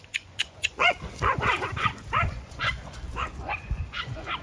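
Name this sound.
animal calls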